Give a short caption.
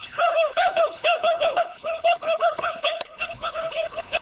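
High-pitched, rapid laughter.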